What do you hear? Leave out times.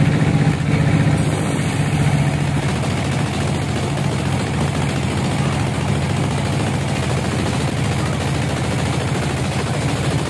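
Sawmill bandsaw machinery running with a steady engine drone.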